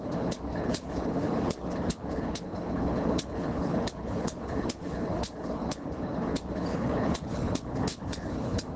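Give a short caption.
Double-stack intermodal freight train rolling past.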